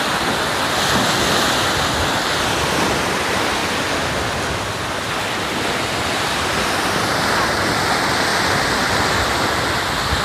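Steady rushing noise of wind blowing across the microphone, with a flickering low rumble and no distinct events.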